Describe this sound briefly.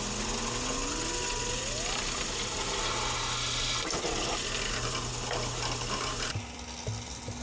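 Benchtop drill press running.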